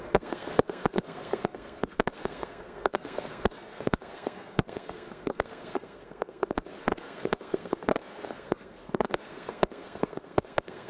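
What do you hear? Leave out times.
Fireworks display: a dense, irregular stream of launch thumps and sharp bangs from small aerial shells bursting, over a continuous crackle of crackling stars.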